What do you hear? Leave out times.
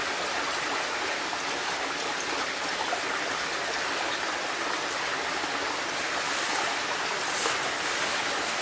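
Steady rushing background noise of the snowy forest.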